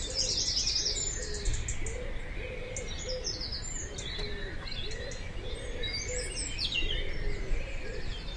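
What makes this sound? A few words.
bird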